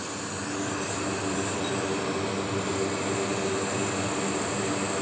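Steady blowing fan noise from a fume extractor and a hot air rework station. A low hum of a few steady tones comes in about half a second in and grows slightly louder.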